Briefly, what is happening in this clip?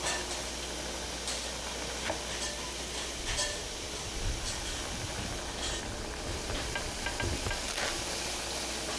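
Roast meat sizzling and steaming on a large hot grill pan, a steady hiss with a few scattered sharp clicks.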